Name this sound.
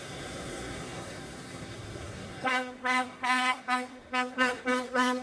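vehicle horn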